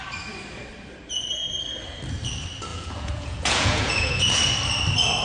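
Court shoes squeaking in short high chirps on the badminton court floor, with two sharp smacks of racket on shuttlecock about three and a half seconds in.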